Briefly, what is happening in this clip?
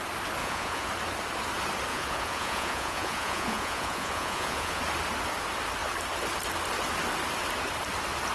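Steady rush of the Rio Grande's flowing water, an even hiss that doesn't change, with a few faint ticks here and there.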